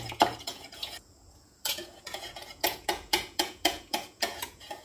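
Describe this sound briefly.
Stainless-steel wire whisk beating eggs in a ceramic bowl, the wires clicking against the bowl in quick, regular strokes.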